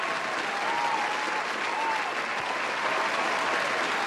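Crowd applauding steadily, with a few cheers rising above the clapping.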